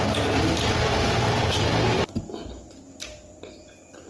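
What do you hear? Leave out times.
Close-up eating sounds of a person chewing a mouthful of chicken biryani eaten by hand, with faint wet clicks.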